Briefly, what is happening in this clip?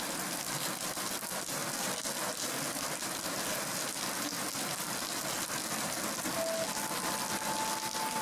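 Heavy rain falling, a steady hiss with the fine patter of drops.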